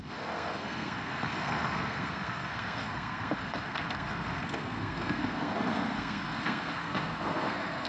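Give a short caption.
A KTM 300 two-stroke dirt bike being kicked over without firing, under steady rustling noise.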